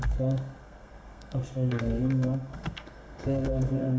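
Keystrokes on a computer keyboard, a scattering of sharp clicks, with a man's low, drawn-out voice that forms no clear words sounding over them at the start, in the middle and near the end.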